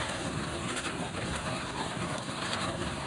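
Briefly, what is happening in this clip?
Orange beef sauce bubbling and sizzling steadily in a skillet as it boils down and thickens.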